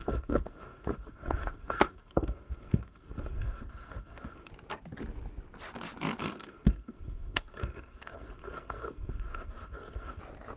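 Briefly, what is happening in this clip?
Hand cleaning of a cordless stick vacuum's plastic parts: irregular scraping and rubbing with small clicks and knocks of handling.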